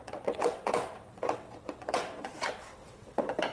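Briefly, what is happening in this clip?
A plastic consumer unit cover being fitted and screwed on with a screwdriver.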